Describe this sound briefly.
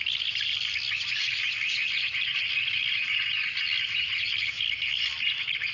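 Dense, unbroken chatter of swiftlet chirps and twitters, the lure call used to draw swiftlets to a nesting house. The chirping is high-pitched and steady in level throughout.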